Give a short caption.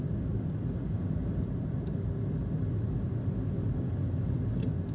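Steady low rumble of a Nissan March's 1.2-litre three-cylinder engine and road noise heard from inside the cabin while creeping in heavy traffic. A few sharp clicks cut in.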